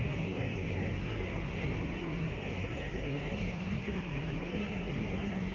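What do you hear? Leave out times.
Steady drone of a closed broiler house: a low machine hum like ventilation fans, under the constant massed peeping of a large flock of twelve-day-old broiler chicks.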